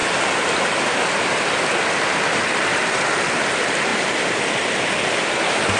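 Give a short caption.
Fast-flowing mountain river rushing over shallow rapids: a steady, even rush of water.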